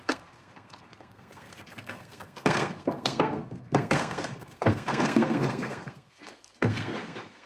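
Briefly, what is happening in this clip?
A series of thuds, knocks and clattering impacts.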